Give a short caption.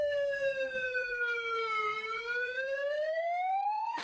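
MX AM21SD+ handheld megaphone sounding its built-in siren.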